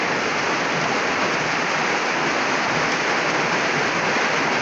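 Steady rain falling, an even hiss with no distinct drops or splashes standing out.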